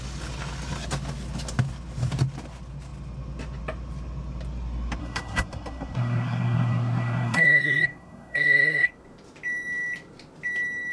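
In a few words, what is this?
microwave oven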